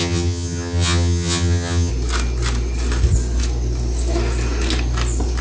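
Handling noise: light scratchy rustles and clicks as a hand brushes the rough skin of whole pineapples, with one low thump about three seconds in, over a steady low hum.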